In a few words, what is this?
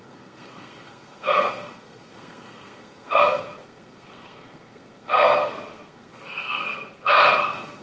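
breathing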